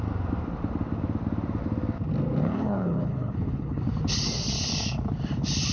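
Motorcycle engines idling, with one engine revving briefly near the middle. Two short bursts of hiss come about a second apart near the end.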